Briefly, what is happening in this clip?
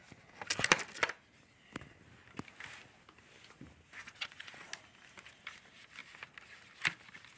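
Irregular plastic clicks, knocks and rustling from hands handling a Shark Apex vacuum's floor nozzle and brush roll, with the vacuum switched off.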